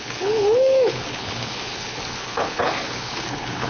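White wine poured into a hot pan of sautéed shallots, hissing and sizzling as a spatula stirs it in to deglaze the pan. A short wavering hummed voice sounds about a second in.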